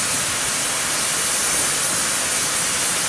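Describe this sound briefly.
Steam locomotive 35018 'British India Line', a rebuilt Merchant Navy class Pacific, hissing loudly and steadily as steam escapes from its cylinder drain cocks and from the safety valves blowing off.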